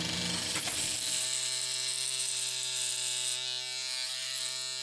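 A steady, low-pitched electric buzz. In about the first second and a half it comes with a rattle of clicks and a rising sweep.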